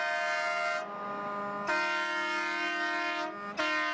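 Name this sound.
truck horn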